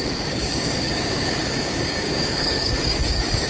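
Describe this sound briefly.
Steady high-pitched insect chorus, a continuous trill that does not change, over an uneven low rumble.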